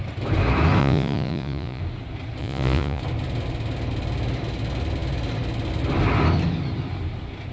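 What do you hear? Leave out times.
30-plus-year-old Hino Ranger 5-ton truck's diesel engine, heard from inside the cab, running with repeated throttle blips.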